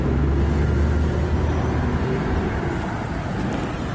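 Low rumble of a passing motor vehicle that slowly fades over a few seconds.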